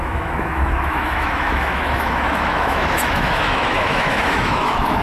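A car driving past on the road alongside, its tyre and engine noise swelling as it comes up from behind and passes, loudest about three and a half to four and a half seconds in.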